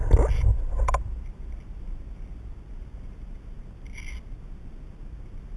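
Mountain bike clattering and knocking over a rough dirt trail, heard through a helmet camera, stopping about a second in. A faint outdoor background follows, with one brief scrape about four seconds in.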